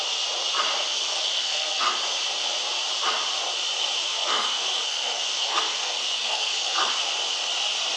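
Gauge 1 model BR 94 steam tank locomotives running slowly, giving a steady steam hiss with a soft, regular beat about every second and a quarter.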